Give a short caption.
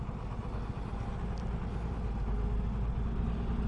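Husqvarna motorcycle engine running at low speed as it filters through stopped traffic.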